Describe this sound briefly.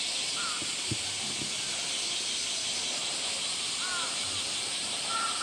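Steady high-pitched droning of a summer cicada chorus.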